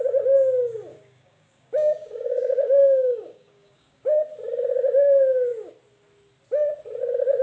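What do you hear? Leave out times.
A caged male puter (collared dove) cooing.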